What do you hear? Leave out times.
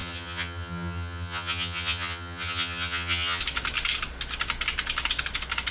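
Typing on a computer keyboard.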